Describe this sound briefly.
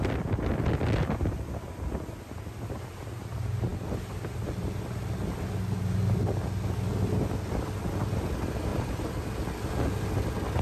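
Evinrude 200 HO outboard motor running steadily at speed while towing a rider, a low drone under wind buffeting the microphone and the rush of water from the wake.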